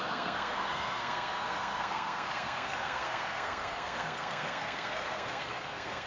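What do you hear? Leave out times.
Large theatre audience applauding, a steady even wash of clapping.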